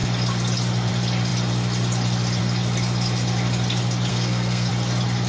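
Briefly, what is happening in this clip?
Steady low hum of a running pump, with a faint trickle of water over it.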